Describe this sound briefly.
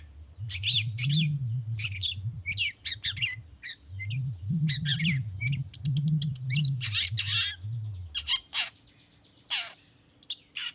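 Long-tailed shrike (cendet) singing actively: quick, irregular runs of short, sharp, high chirps and calls with brief pauses between them.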